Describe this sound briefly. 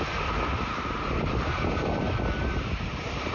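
Jet engines of a Boeing 737-300 (CFM56 turbofans) heard across the airfield, a wavering high-pitched whine over a low rumble, with wind buffeting the microphone.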